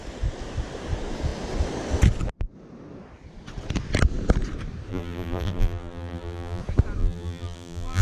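Surf washing onto a sandy beach with wind on the microphone. The sound drops out for a moment about two and a half seconds in, then goes on with scattered knocks and one loud knock near the end.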